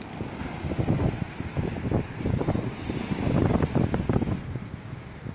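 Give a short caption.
Heavy ocean swell breaking into surf and washing up the beach, mixed with strong gusts of wind buffeting the microphone.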